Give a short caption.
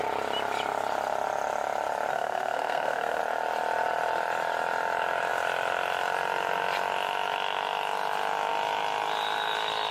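Many voices together hold one long drawn-out note in unison, sliding slowly down in pitch.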